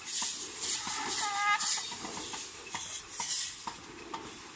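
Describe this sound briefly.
Bullock-driven Persian wheel (rehat) well turning fast.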